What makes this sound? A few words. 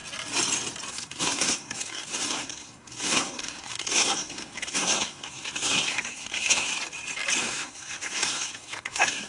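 wheel hoe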